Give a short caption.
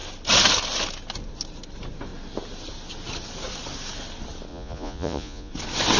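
Cardboard boxes and plastic packaging being shifted and crinkled by hand while rummaging through a dumpster, in three louder bursts of rustling with a few knocks between.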